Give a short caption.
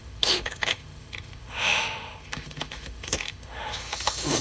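Ice cube sprinkled with lemon juice crunching and being chewed in the mouth: a run of irregular small crunches and clicks.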